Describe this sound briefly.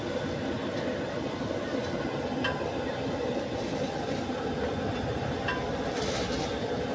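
Steady background noise of a busy street-food stall.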